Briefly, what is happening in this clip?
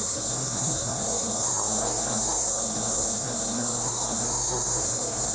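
Doosan wheeled excavator's diesel engine running steadily under load while it digs, with a faint hydraulic whine that rises and falls in pitch at times as the boom and bucket move.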